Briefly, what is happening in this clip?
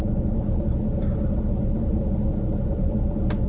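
Steady low rumble and hum of an idling car, heard inside the cabin.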